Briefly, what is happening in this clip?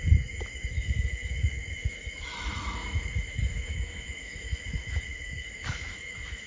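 Crickets trilling steadily in the night.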